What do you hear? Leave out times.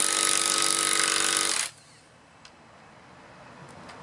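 Two Mastercraft corded electric impact wrenches hammering together as they drive 1/2-inch lag bolts into wood, a steady rattling impact noise over the whine of their motors.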